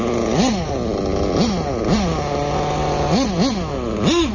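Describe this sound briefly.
Nitro RC buggy's small glow-fuel engine revving up and dropping off again and again as the car is driven, its pitch rising and falling with each burst of throttle.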